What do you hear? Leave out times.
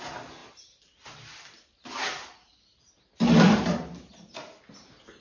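Steel trowel scraping cement mortar along a wall edge and scooping more from a bucket.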